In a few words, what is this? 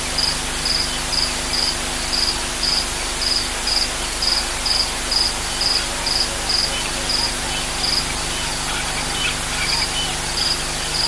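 insect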